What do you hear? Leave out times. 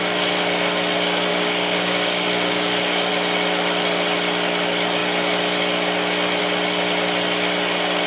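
A steady electrical hum: several low steady tones under an even hiss.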